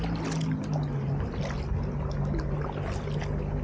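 Kayak paddling: water splashing and dripping from the paddle blades in a string of small irregular splashes, over a low steady hum.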